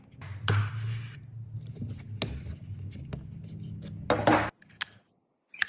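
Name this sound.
packaging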